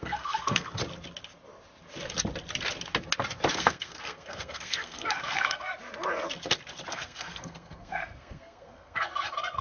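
Two domestic cats fighting, yowling and screeching in dense, ragged bursts, then going quieter for about two seconds before one more outburst near the end.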